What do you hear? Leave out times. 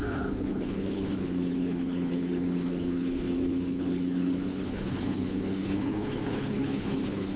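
Sea-Doo RXT-X 300 personal watercraft running at speed. Its supercharged Rotax three-cylinder engine drones steadily, with its pitch shifting in steps as the throttle changes, over the rush of water and wind.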